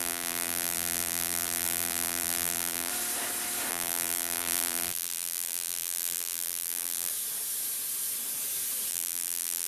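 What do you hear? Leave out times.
Cordless pressure washer spraying water in a steady hiss.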